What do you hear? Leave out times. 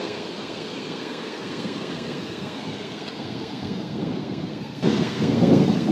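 Wind buffeting the microphone, with ocean surf beneath.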